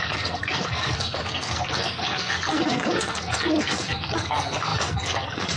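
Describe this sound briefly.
Many dogs and puppies lapping and slurping watery rice feed from a shared trough: a dense, continuous stream of wet licking and smacking sounds.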